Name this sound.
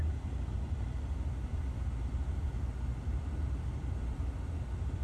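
car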